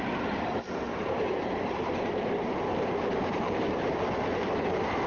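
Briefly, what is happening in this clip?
WAP-4 electric locomotive and its passenger coaches passing close at speed, wheels clattering over the rail joints.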